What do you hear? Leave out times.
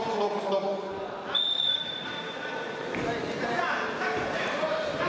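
Several voices shouting and talking over each other in a large, echoing sports hall.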